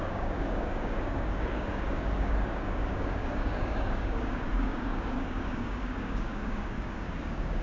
berlin: friedelstraße - the city, the country & me: night traffic
same procedure as every day
the city, the country & me: june 15, 2012